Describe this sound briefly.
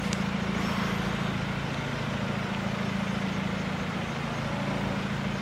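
MÁV class 460 'Szöcske' diesel shunting locomotive running as it approaches slowly, a steady low engine drone.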